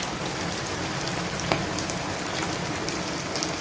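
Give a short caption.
Cornflour-coated potato tikkis shallow-frying in hot oil.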